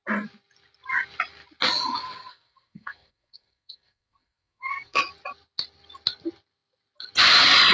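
Corn tortillas being laid on a hot oiled griddle: scattered light clicks and taps of handling, then a loud sizzle about seven seconds in that fades over a second or two.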